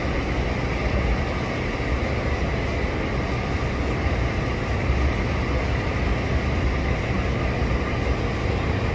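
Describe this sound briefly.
Extension-pole electric polisher running at a steady speed, its buffing pad working against the aircraft's painted skin: an even motor whine over a low rumble.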